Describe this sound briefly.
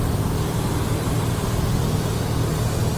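Cessna 172's piston engine and propeller drone steadily in flight, heard from inside the cabin as a loud, even low hum with wind noise over it.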